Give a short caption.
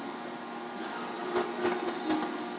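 Industrial paper-trimming machine running with a steady hum, broken by several sharp knocks as stacks of paper are handled on its table.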